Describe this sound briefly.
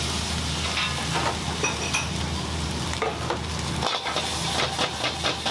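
Food sizzling in a hot pan while a metal utensil scrapes and taps against it in quick, rapid strokes, typical of stir-frying such as fried rice.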